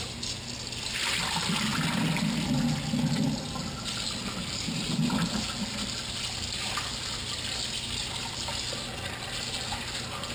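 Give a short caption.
Kitchen faucet running into a bowl of catfish fillets in a stainless steel sink, with splashing as hands rub the meat under the stream to rinse the blood out.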